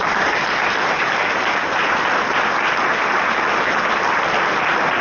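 A large audience applauding; the clapping breaks out all at once and keeps up as a dense, even patter.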